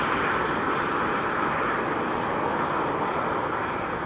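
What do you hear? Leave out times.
Boeing CH-47 Chinook helicopter taxiing, its twin rotors and turbine engines making a steady noise.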